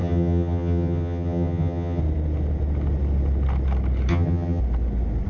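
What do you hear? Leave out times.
Suzuki Hayabusa's inline-four engine pulling at road speed under wind rush. The engine note sags slowly.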